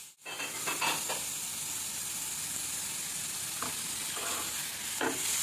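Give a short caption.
Squid pieces sizzling in hot oil in a frying pan, stirred with a wooden spatula that knocks and scrapes against the pan now and then.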